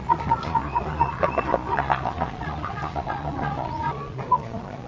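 A flock of domestic hens clucking and calling while feeding, with many short, overlapping calls that are busiest in the first couple of seconds and then calmer.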